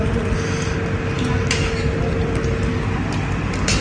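Steady low mechanical rumble with a steady hum that fades out a little over three seconds in, and a few light clicks.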